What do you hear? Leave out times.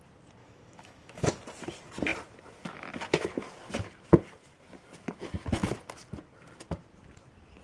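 Scuffing, rustling and soft knocks of a cat wrestling with and biting a hand inside a box. A few scattered scuffs come first.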